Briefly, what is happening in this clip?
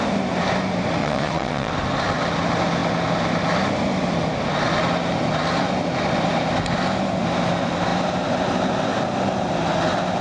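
Scania R620's V8 diesel running at low revs, its exhaust note rising and falling a little over and over under light throttle.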